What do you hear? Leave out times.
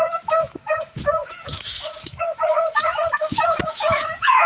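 A pack of rabbit hounds baying in a ragged chorus, the sign of dogs running a rabbit's trail.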